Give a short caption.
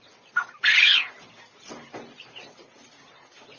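Young quail being handled in wire-fronted cages.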